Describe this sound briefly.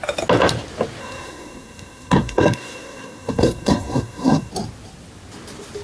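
Clinks and knocks of a kettle and an iron pan being set down on the iron trivets of a charcoal brazier, in several short clusters of sharp taps.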